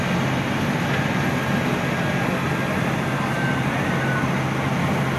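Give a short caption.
Cab interior of a heavily loaded International DT466 inline-six turbodiesel school bus with an Allison 2500 automatic cruising steadily, with a steady engine drone and road noise. A faint high turbo whistle comes and goes several times.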